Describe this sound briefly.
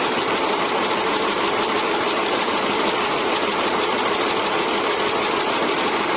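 Automatic chewing gum wrapping machine running at speed: a steady, rapid mechanical clatter over a constant hum.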